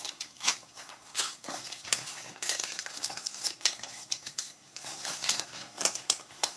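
Plastic embellishment packets crinkling and clicking as they are handled and sorted, in irregular sharp crackles.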